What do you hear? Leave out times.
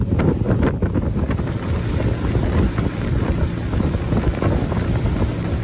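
Rigid inflatable boat running fast: a steady engine drone under heavy wind buffeting on the microphone and rushing water. A few sharp slaps or splashes as the hull meets the water.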